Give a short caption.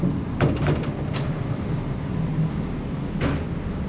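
Harbour ferry's engine rumbling steadily on deck, with a few sharp metallic knocks and clunks over it.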